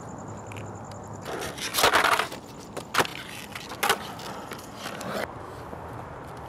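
Skateboard rolling on concrete, a rough rumble with a loud gritty burst about two seconds in and two sharp clacks about a second apart after it.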